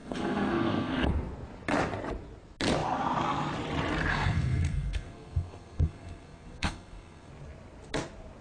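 A fingerboard's small wheels roll over a hard surface, and the deck clacks sharply as it pops and lands: two loud clacks about a second apart, about two seconds in, then three lighter clicks spaced roughly a second apart.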